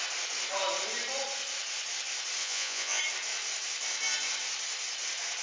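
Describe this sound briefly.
Spirit box sweeping radio frequencies through a small external speaker.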